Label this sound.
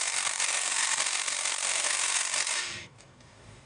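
impact wrench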